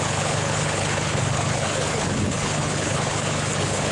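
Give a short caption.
4x4 pickup's engine idling steadily under an even hiss.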